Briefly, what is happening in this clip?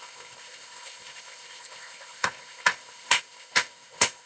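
Running water.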